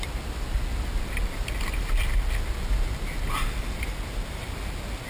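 Water and wind noise around a kayak while a salmon is being played on the rod, a steady low rumble with a few faint clicks and small splashing sounds around the middle.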